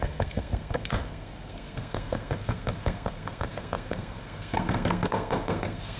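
A spoon tapping and knocking lightly against a plastic popsicle mould as thick ice cream mixture is spooned into its cavities: quick clusters of small taps, the busiest run about four and a half seconds in.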